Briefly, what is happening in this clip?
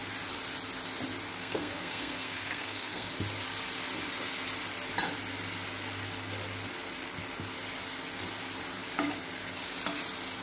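Chopped tomatoes and green peppers sizzling in oil in a pan while being stirred with a spatula, with a few sharp knocks of the spatula against the pan.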